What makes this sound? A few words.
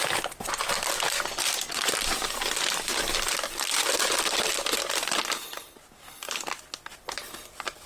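plastic bag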